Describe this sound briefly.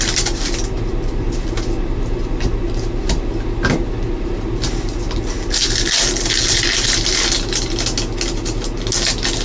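Trading cards being flipped through by hand: a few short bursts of sliding and flicking card rustle.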